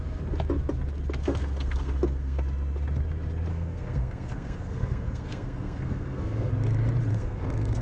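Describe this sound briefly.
Land Rover Defender 90 Td5's five-cylinder turbodiesel engine working hard as the truck ploughs through deep snow, heard from inside the cab, its engine speed shifting up and down.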